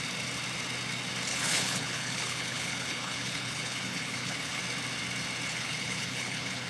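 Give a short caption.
Fan of a forced-air herb vaporizer running steadily with an even hum, blowing 375°F air through the herb chamber to fill the balloon bag with vapor.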